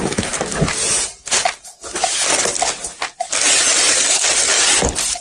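Paper and plastic packaging rustling and crinkling in irregular handfuls as a new handbag is unwrapped. The loudest stretch is dense crinkling of plastic wrap, starting about three and a half seconds in and lasting over a second.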